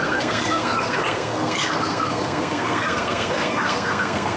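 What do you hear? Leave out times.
Birds chirping and squawking in many short, irregular calls over steady background noise.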